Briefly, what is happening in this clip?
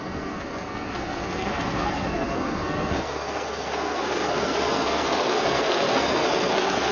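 Old crawler tractor's engine running steadily.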